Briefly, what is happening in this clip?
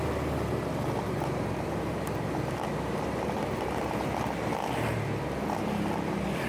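Motorcycle riding in traffic: steady engine and road noise.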